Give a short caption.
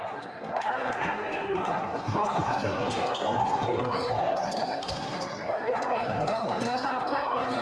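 Basketball game in a large sports hall: overlapping shouts and chatter from players and spectators, with a basketball bouncing on the court.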